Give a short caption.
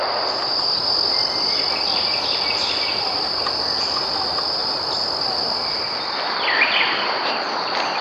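Insects keep up a steady, high-pitched buzz.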